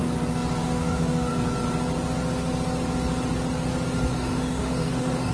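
Motorboat under way: its engine holds a steady drone over a constant rush of water and wind.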